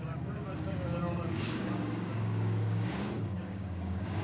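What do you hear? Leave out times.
A big truck engine running hard and revving, its pitch rising and falling, with people talking over it.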